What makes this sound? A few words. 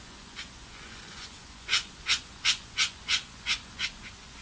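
brush pen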